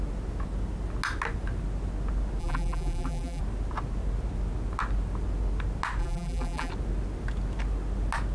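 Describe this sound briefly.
Scattered sharp plastic clicks and taps, about a dozen at irregular intervals, as a DJI Mavic Air remote controller is handled and its casing pried open with a small tool, over a low steady hum.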